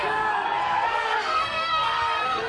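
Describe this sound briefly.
Football crowd and sideline players shouting and cheering during a play, many voices overlapping.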